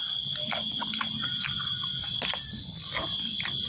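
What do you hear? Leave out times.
Night insects trilling steadily at a high pitch, with a low hum beneath.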